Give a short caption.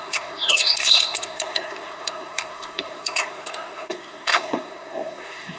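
Irregular sharp clicks and light taps of hand work with tools.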